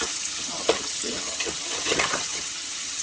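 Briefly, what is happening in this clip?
Chunks of short rib beef searing in hot olive oil in a pot, a steady sizzle as the meat browns. Scattered sharp clicks and knocks cut through it.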